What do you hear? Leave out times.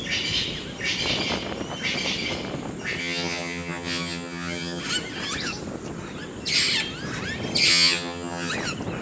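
Wild birds chirping and calling, many short sweeping notes one after another, over a steady low background rumble.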